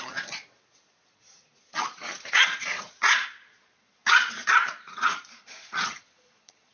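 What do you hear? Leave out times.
Small dog barking in about five bouts of quick barks, with short pauses between the bouts.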